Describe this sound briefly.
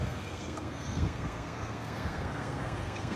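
Steady background of distant vehicle noise: a low, even hum with a light hiss over it.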